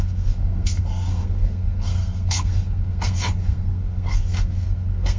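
Black marker pen drawing on paper: a run of short, scratchy strokes with brief gaps between them, over a faint steady low hum.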